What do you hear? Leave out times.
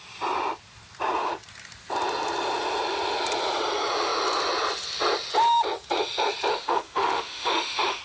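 A G-scale LGB garden-railway steam locomotive's sound module playing steam chuffs through its small speaker.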